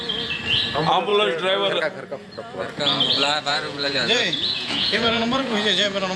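A man talking, with small birds chirping in the background, most clearly just after the start and again around the middle.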